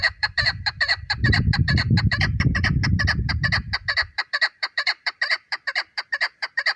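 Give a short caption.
A caged female chukar partridge calling.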